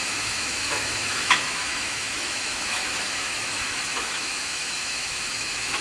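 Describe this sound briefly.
Steady hissing factory noise in an autoclaved aerated concrete block plant, with a few short sharp metallic clicks and a couple of brief louder squeals.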